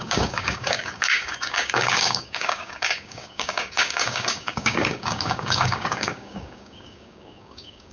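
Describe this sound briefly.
Kinder Joy egg being unwrapped and opened by hand: plastic wrapping crinkling and tearing, the plastic capsule clicking, and a paper leaflet rustling as it is unfolded.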